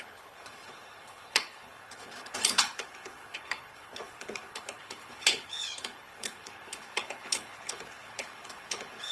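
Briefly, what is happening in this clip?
Steel wrench clinking and knocking against a brake line flare nut at the master cylinder as the line is loosened, in irregular sharp clicks, with a few short high squeaks.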